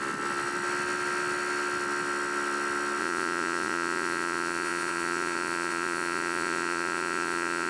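70mai Air Compressor, a portable 12-volt electric tyre inflator, running with a steady, even hum while it pumps up a car tyre. The tyre is partway through inflating toward its set pressure.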